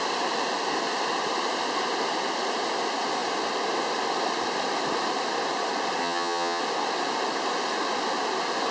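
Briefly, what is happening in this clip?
Waterfall's steady, even rush of falling water.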